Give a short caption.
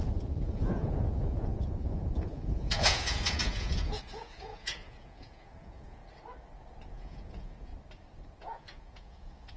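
Wind buffeting a helmet camera's microphone, a steady low rumble.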